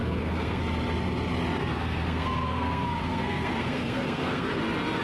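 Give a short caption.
Hydraulic excavator's diesel engine running steadily under load as its bucket works through wet mud, a deep, continuous engine drone.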